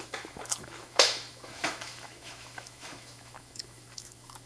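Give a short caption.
A person chewing a mouthful of cut-up brownie pieces eaten from a ladle, with a few sharp clinks of the metal ladle against a large glass bowl.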